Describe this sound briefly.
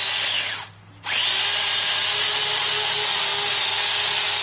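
Electric chainsaw cutting through a tree branch, a loud steady whine.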